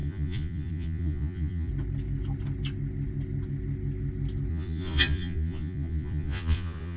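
A vehicle engine idling with a steady low hum that stops abruptly about six and a half seconds in. A few light clinks of chopsticks on dishes sound over it.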